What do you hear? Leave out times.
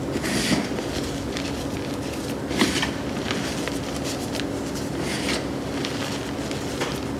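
Hands crushing and crumbling soft dyed gym chalk and reformed chalk.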